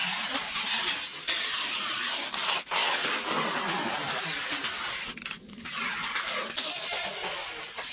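Plastic stretch wrap being pulled off its roll and drawn around tree trunks, a continuous crackling, rustling hiss with two short breaks.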